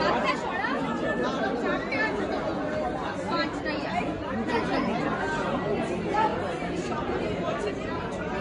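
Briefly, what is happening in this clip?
People talking, several voices overlapping in continuous chatter.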